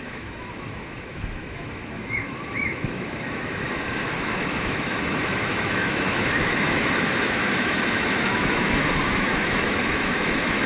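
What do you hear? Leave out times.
Rushing, churning water of a water-park river rapids, heard close at water level from a tube floating through them.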